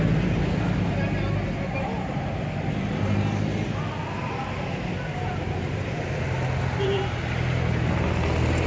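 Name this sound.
car engine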